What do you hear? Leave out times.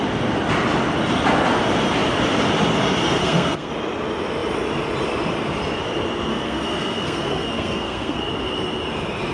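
An R160 New York City subway train pulls into an underground station, its wheels rumbling on the track.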